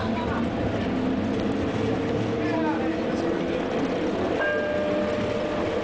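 Detroit People Mover Bombardier Innovia Metro Mark 1 train running along its guideway, heard from inside the car: a steady running rumble with a motor hum that rises gently in pitch. Near the end a steady higher tone comes in suddenly.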